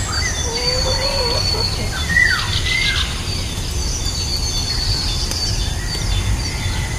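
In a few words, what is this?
bird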